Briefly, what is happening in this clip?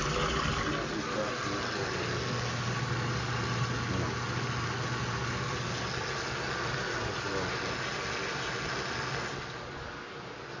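Water running into a laundry tub drain.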